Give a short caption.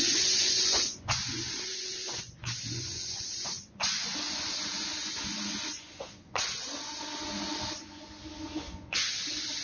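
Automatic spray gun of an SPD2500C CNC spraying machine hissing in about a dozen separate bursts, each starting and cutting off sharply, as it sprays passes of paint over a door panel. A low machine hum runs under most of the bursts.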